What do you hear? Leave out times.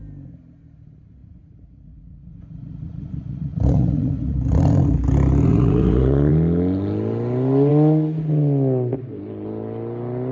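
Volkswagen Golf GTI Mk6 with a 2.0-litre turbocharged four-cylinder and a crackle tune, pulling away and revving up and down through the gears. A few sharp pops and crackles come from the exhaust as the throttle closes.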